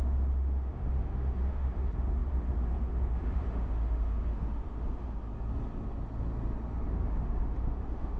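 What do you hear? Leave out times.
Motorcycle engine running under way with loud, steady wind rumble on the microphone.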